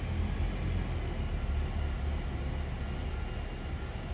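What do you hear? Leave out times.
Interior sound of a Scania Citywide II LF CNG city bus under way: a low engine and road rumble with a high drivetrain whine.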